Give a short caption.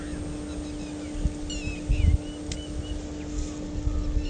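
Birds chirping now and then over a steady low hum.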